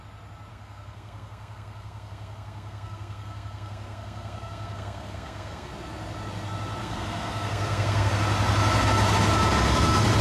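Diesel-hauled freight train approaching: a steady low engine drone that grows louder as it nears, reaching its loudest in the last couple of seconds as the locomotive and its hopper wagons pass close by.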